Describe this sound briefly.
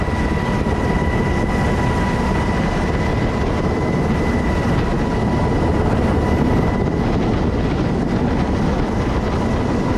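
MH-60 Seahawk helicopter running on deck: steady loud rotor and turbine noise with a constant high whine.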